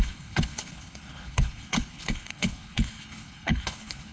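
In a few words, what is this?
hatchet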